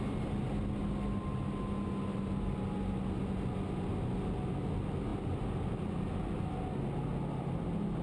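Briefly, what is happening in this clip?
BMW E28 with a swapped-in S62 4.9-litre V8, heard from inside the cabin.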